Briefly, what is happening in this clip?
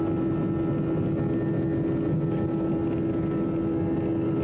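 Jet airliner engines heard from inside the cabin, spooling up to takeoff thrust.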